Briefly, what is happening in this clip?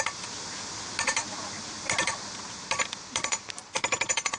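Wood chisel cutting into a small wooden block clamped in a steel bench vise: repeated sharp knocks and clinks in quick bursts.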